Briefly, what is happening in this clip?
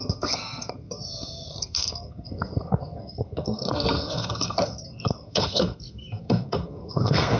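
Scattered light clinks and knocks of dishes and utensils, with a few brief soft rustles in between.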